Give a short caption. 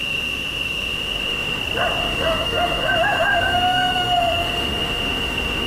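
Night ambience in a wooded swamp.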